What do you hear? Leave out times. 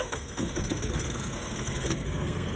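Generac standby generator engine on propane cranking over.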